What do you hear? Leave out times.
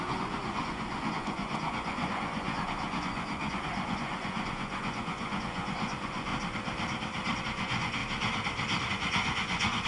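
DB class 01 Pacific steam locomotive No. 001-181 working a train uphill without a banker, its exhaust slowly growing louder as it approaches. A diesel train's engine drones in the background.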